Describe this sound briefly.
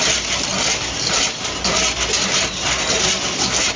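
Staalkat Sanovo 192S egg packer running with an Egg-Flex stamping unit coding eggs.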